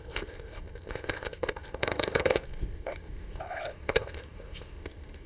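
Card scraping and tapping against the wood of a doll's house as a hand pushes a cardboard fireplace piece into place: scratchy rustling and small clicks, with a louder scrape about one and a half seconds in and a couple of sharp taps near four seconds.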